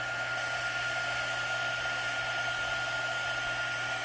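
Stampin' Up! embossing heat tool running, its fan blowing hot air with a steady high whine over the rush of air, melting embossing powder on card stock.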